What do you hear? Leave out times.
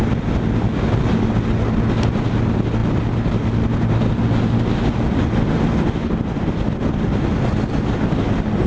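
Sinnis Outlaw 125cc motorcycle engine running steadily while cruising, heard from the rider's seat with wind and road noise rushing past.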